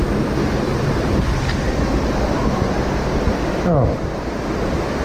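Steady rushing hiss of falling water, most likely rain. About four seconds in, a short voice sound falls steeply in pitch.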